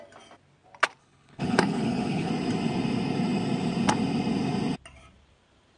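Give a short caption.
A few light clicks and clinks of a pan and utensil against a ceramic plate as pancakes are served.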